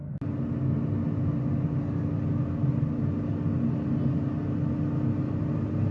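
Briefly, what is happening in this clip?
Ambiano air fryer oven running while cooking.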